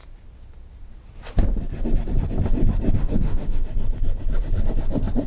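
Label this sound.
oil pastel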